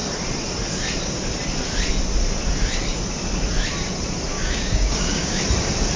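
Outdoor insect chorus: a steady high drone with a swooping call that repeats about once a second. There is a short knock right at the start, and a low rumble of wind on the microphone through the middle.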